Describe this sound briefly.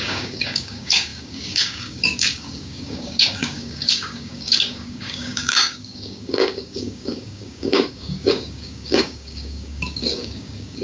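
Close-miked chewing and wet mouth sounds of someone eating fried instant noodles.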